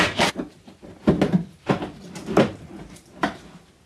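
A cordless driver runs briefly as it backs out a wheel-arch liner screw. It is followed by a series of short, sharp plastic clicks and scrapes, about one every 0.7 s, as the plastic wheel-well liner is worked loose.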